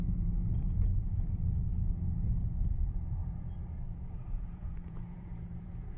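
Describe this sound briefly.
Road noise inside a moving car's cabin.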